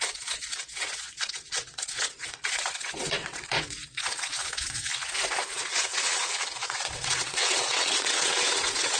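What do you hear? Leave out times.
Plastic piping bags crinkling as they are handled and cut open with scissors, with plastic pearl beads and sequins spilling and rattling into a glass baking dish.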